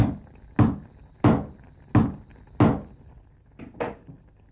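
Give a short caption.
A run of sharp knocks: one light knock.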